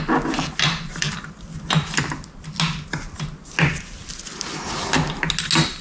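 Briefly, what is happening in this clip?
Socket ratchet clicking while backing out a spark plug.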